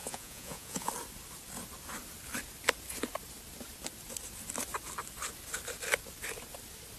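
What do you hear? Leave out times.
Green bell pepper being cut up with a knife on a cutting board: irregular crisp crunches and snaps as the blade goes through the flesh.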